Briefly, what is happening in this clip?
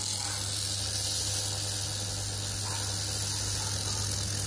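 Datyso 1000 W handheld fiber laser welder at work on a stainless steel tube joint: a steady high hiss from the welding head, over a low steady hum from the laser unit.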